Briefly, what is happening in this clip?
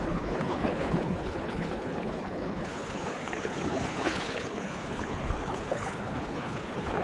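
Rushing river water running through a riffle around a kayak, with wind buffeting the microphone.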